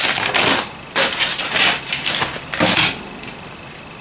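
Handling noise of a tablet on a wooden tabletop: a few short scraping, rubbing sounds, then a sharp tap just under three seconds in.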